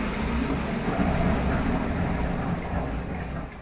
Sound effects > Objects / House appliances
Edwardian toilet flush
The sound made by an UK Edwardian-era high level toilet cistern being flushed and refilled. The banging sound at the beginning is the cistern chain's pot handle hitting the wall. Recording made using an Edirol R-09HR field recorder in March 2009.